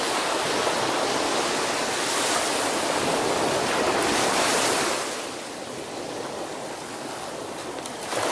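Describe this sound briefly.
Small ocean waves breaking and washing up a sandy beach.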